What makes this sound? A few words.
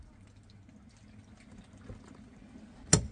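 power drill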